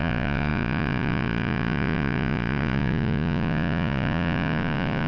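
Honda EU2000i inverter generator's single-cylinder four-stroke engine running steadily, then speeding up with a rise in pitch about three seconds in and settling at a higher speed: the Eco-Throttle raising engine speed to meet the added load of a hair dryer being switched on.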